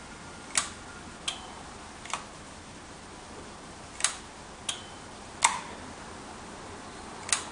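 About nine short, sharp clicks at uneven intervals over a faint steady hiss; a few end in a brief high ring.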